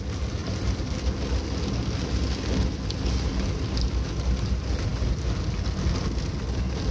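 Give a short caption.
Heavy rain on a moving car, heard from inside the cabin, over the low rumble of the car driving and its tyres hissing through water on the road.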